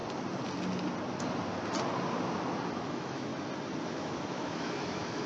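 Steady rushing background noise, even and hiss-like, with a few faint clicks about a half to one and a half seconds in.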